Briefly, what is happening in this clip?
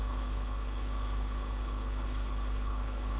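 Steady low electrical hum with a layer of hiss.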